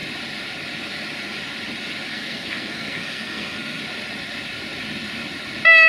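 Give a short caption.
Horn of a Siemens Desiro VT642 diesel multiple unit.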